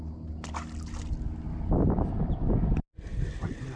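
Water sloshing and gurgling against a small boat's hull over a steady low hum, getting louder and splashier about two seconds in. The sound drops out completely for a moment just after three seconds.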